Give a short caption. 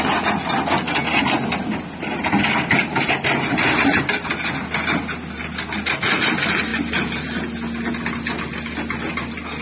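Tata Hitachi 210 Super crawler excavator's diesel engine running steadily as its bucket digs into rock and mud debris.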